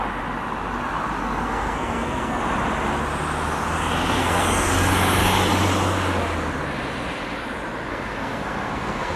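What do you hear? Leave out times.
Road traffic: cars moving slowly past with engine and tyre noise.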